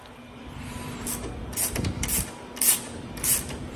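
A few faint, light clicks and knocks of hand tools and hardware being handled, over a low steady background hum.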